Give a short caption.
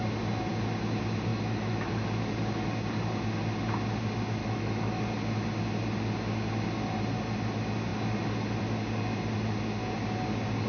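Steady, unchanging drone of a tractor-drawn manure boom tank rig running while its boom reaches into a tanker truck.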